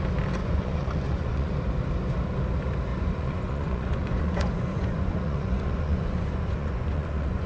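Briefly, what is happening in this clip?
Freight train crossing a trestle bridge.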